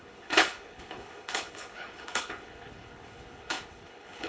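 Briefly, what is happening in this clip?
Hard plastic toy parts of a transforming RV playset clicking and knocking together as it is unfolded and handled: about eight irregular clacks.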